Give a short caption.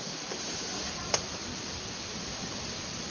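Steady outdoor background hiss.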